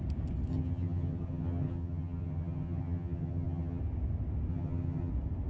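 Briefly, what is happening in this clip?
Steady, loud rumble of an Airbus A350-900's Rolls-Royce Trent XWB engines and rushing air, heard inside the cabin during the takeoff and initial climb.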